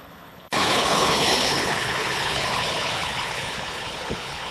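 Orange diesel regional railcar running on the track, its engine and wheel noise cutting in suddenly under a second in and then slowly fading as it draws away.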